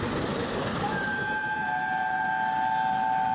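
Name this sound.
steam locomotive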